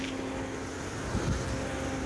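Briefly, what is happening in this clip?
A car's engine running close by, a steady hum, with a few low bumps of wind or handling on the microphone.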